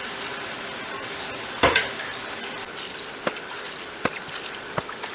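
A metal measuring cup knocks once about two seconds in, then taps lightly three times, as cupfuls of bean cooking liquid are scooped from a plastic bowl and poured into a pot of beans.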